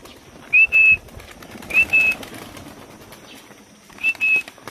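Three short high whistles, each a quick upward slide into a briefly held note, over the faint wing flapping of racing pigeons taking off.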